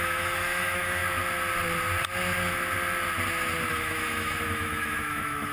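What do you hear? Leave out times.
Polaris snowmobile engine running under way through powder, its pitch sinking slowly lower.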